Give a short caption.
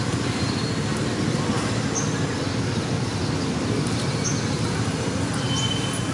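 Outdoor ambience of woodland: a steady low rumble.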